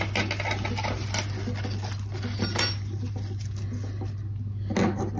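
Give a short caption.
Handling noises: a string of small clicks and rustles as a mint cutting bound with wire is turned in the hand.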